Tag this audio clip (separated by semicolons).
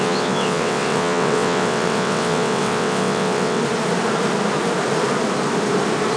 beekeeping; bee-yard; britany; buzz; buzzing; insect; nature